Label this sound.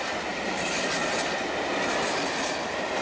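train coaches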